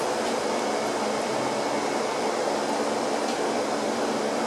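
Air compressor running steadily as it pumps up its 80-gallon tank. An electric motor drives an old reciprocating pump through a link (chain) belt, giving an even mechanical running sound with a low steady hum.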